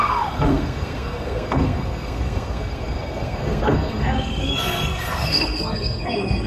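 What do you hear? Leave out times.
A Hanshin electric train pulls out past a platform.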